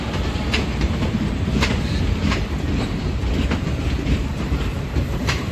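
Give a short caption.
Passenger coaches of an express train rolling past close by: a steady rumble of wheels on rail with a repeated clickety-clack as the wheelsets pass over rail joints.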